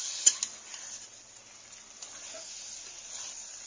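Steel ladle stirring vegetables through hot oil and masala in a metal pot: faint sizzling, with a couple of light ladle scrapes about half a second in.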